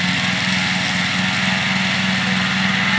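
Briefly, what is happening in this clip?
Riding lawn mower's engine running steadily while it cuts grass.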